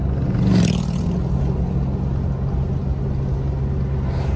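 Steady road and engine rumble heard from inside a moving car. An oncoming motorcycle passes in a brief loud rush about a second in, and an oncoming car passes more faintly near the end.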